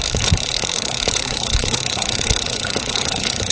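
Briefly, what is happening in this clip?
Line-counter trolling reel being cranked to retrieve line.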